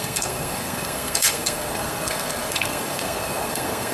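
Light, sharp metal clicks and ticks from a hook tool and stiff wire working against the brush holder inside an alternator housing, as the brushes are pushed down and pinned back so the rotor can be fitted. There are several scattered clicks, the sharpest about one and a half seconds in.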